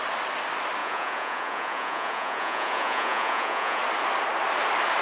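Road traffic: the steady tyre hiss of cars going by on a wet winter road, swelling a little in the second half.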